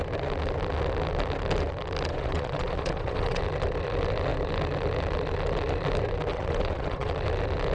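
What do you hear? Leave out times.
Wind buffeting a GoPro Hero 4's microphone and tyre and trail noise from a bicycle in motion: a loud, steady rumble with scattered small knocks and rattles from bumps.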